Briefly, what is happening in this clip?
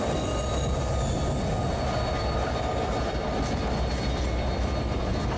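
An NJ Transit diesel push-pull train of bilevel coaches rolls past at speed, with a steady rumble of wheels on rail and a thin, steady squeal.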